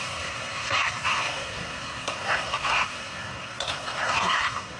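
Penne pasta and vegetables being stirred in a sizzling pan with a metal utensil. Scraping, clattering strokes come about once a second, with a sharp tap of metal on the pan a little before three and a half seconds in.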